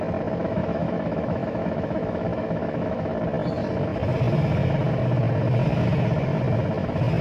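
Twin-tub washing machine's spin-dryer motor humming steadily while it stays still and doesn't spin, the hum growing stronger about halfway through. The motor is powered but stalled, which the repairer first puts down to a failed capacitor.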